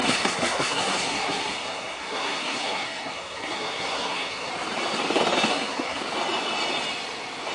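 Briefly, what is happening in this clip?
A JR Freight container train's wagons (Koki container flatcars) rolling past at speed, their wheels clattering over the rail joints.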